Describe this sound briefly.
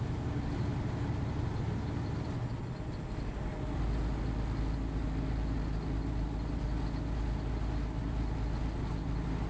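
Semi truck's engine and road noise heard inside the cab at highway speed, a steady drone.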